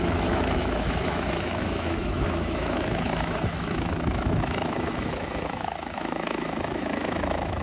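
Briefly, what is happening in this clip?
Turbine helicopter running on the ground with its rotor turning: a loud, steady, pulsing low hum.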